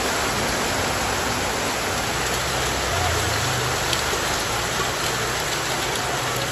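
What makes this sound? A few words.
rain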